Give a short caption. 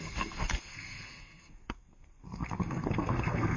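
Scuba diver breathing through a regulator underwater.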